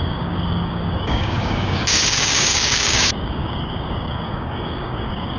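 Insects chirping steadily in the background. About one and a half seconds in, a loud burst of steady hiss starts, runs for just over a second and cuts off sharply.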